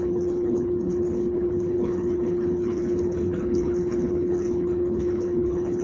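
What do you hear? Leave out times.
A steady machine hum holding one pitch.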